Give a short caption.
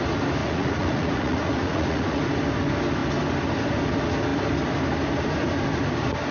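Steady fan-type hum.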